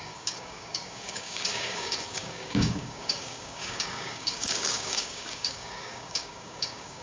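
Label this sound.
squeeze bottle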